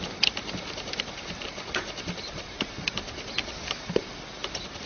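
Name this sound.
clicks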